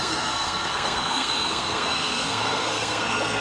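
Steady jet noise from F-35 Lightning II fighters' single turbofan engines as a formation flies past, an even rushing roar at a constant level.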